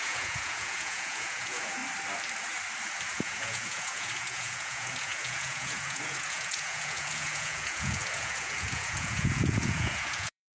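Steady rain falling on a wet cobblestone street, an even hiss. Near the end a brief low rumble, then the sound drops out for a moment.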